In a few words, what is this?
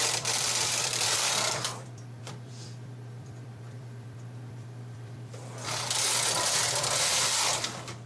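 knitting machine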